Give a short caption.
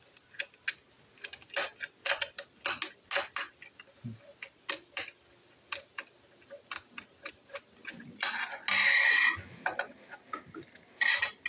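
A small screwdriver turns a screw in a plastic toy train truck, with scattered clicks and ticks from the plastic parts as they are handled.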